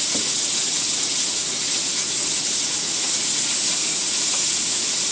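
Meat and vegetables sizzling on a tabletop grill plate, a steady hiss.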